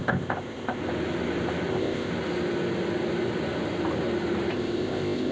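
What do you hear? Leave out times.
Heavy log-handling machine with a hydraulic grapple running loud and steady, with rapid metallic clicking and clattering through its drone.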